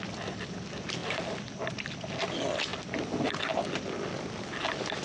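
Footsteps on wet, soggy ground, with irregular crackles and rustles from the trail underfoot.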